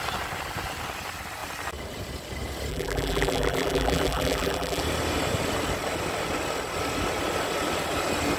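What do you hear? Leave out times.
Motorcycle running along a road, its engine mixed with wind rushing over the microphone.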